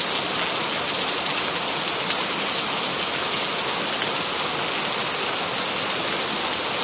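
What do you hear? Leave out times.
Steady rain falling: an even hiss of many small drops that keeps the same level throughout.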